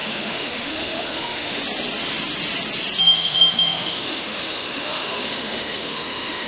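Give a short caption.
Steady hiss of background noise.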